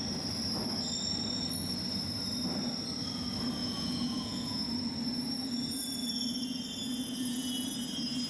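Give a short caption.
London Underground S stock train running into the platform and braking to a stop, a steady rumble throughout.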